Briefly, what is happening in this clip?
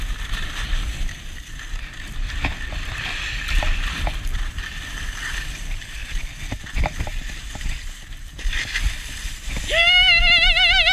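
Riding down a packed-snow ski run: a steady hiss and scrape of snow under the moving rider, with low wind rumble on the camera microphone.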